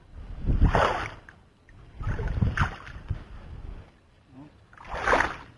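Three bursts of rustling and rumbling as a handheld camera is carried through tall grass, the stems brushing past and air buffeting the microphone.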